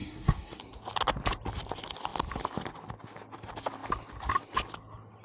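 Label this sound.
fishing lure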